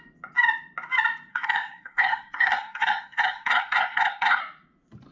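Glass-faced turkey pot call with a black walnut soundboard, played with a striker: a run of about a dozen turkey yelps that come faster toward the end and stop about four and a half seconds in.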